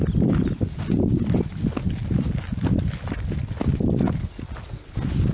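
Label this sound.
footsteps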